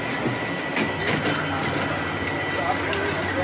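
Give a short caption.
Coach bus idling close by, a steady low hum with a faint high whine, with a few sharp clicks and knocks.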